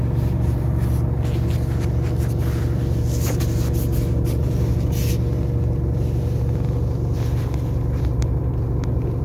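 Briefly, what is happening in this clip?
Car engine idling steadily, a constant low hum heard from inside the cabin of the stationary car.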